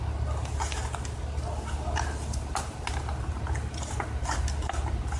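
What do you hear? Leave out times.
Irregular clicks from the Worx WG305.1 electric chainsaw's plastic side-cover knob as it is turned by hand to loosen the cover, over a steady low hum.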